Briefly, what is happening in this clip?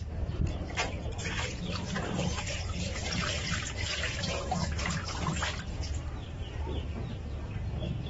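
Water splashing and sloshing in a stainless-steel basin as hands squeeze and rinse salted duck innards, with drips and small splashes.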